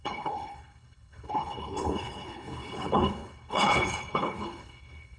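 Cylinder liner of a Caterpillar 3406B engine clinking and scraping against the engine block as it is set into its bore by hand. A few separate metallic clinks, each ringing briefly, the sharpest about four seconds in.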